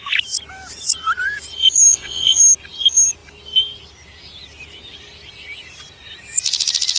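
Common nightingale singing: a quick run of repeated notes, then a few rising whistles and short high piping notes, a pause of a couple of seconds, and a loud, fast, buzzy trill starting about a second before the end.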